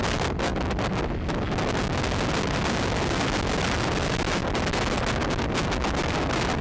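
Strong wind buffeting the phone's microphone, a loud, distorted rushing noise that never lets up.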